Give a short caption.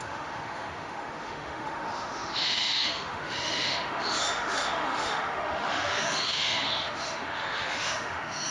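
Dawn chorus: many birds calling and chattering together.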